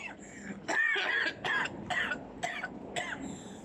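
A man coughing in a fit of short coughs, the loudest about half a second in, followed by several more about half a second apart. He is choking on a sip of drink that went down the wrong way.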